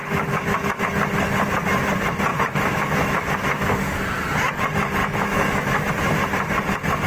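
Crawler excavator's diesel engine running with a steady low hum, overlaid by a fast, rattling clatter of knocks.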